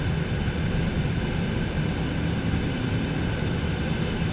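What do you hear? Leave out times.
Steady rush of airflow inside a glider cockpit on aerotow, mixed with the even drone of the tow plane's engine ahead; the sound holds constant throughout.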